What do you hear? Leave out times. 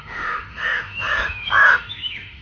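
Forest birds chirping, with repeated short downslurred whistles over a faint steady high buzz.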